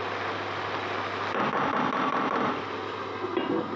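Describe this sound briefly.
A wooden spoon stirring courgette curry in a granite-coated pot over a steady hiss of cooking on high heat.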